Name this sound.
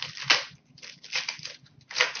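card pack wrapper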